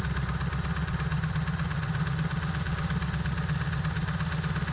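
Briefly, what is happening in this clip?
Supercharged LS V8 in a jet boat running at a steady speed.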